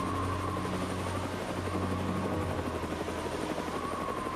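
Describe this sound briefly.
Helicopter rotor chopping rapidly and evenly as the helicopter flies, with the engine's steady hum underneath.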